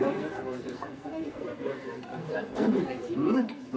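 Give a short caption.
A small group of people chattering and laughing, several voices overlapping.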